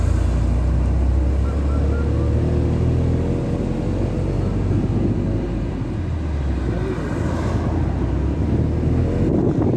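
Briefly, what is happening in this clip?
Running noise of a moving road vehicle heard from on board: a steady low engine and tyre rumble.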